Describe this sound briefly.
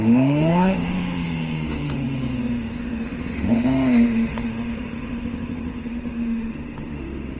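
Stunt motorcycle's engine heard close up from the rider's onboard camera, running at low revs for most of the time.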